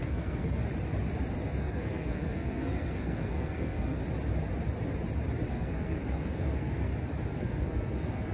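Steady low rushing noise with no distinct events, outdoors in heavy snowfall at a hot-spring pool.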